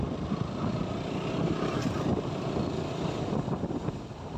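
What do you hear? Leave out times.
Two-wheeler engine running while riding along a street, heard from the rider's seat, with wind buffeting the microphone.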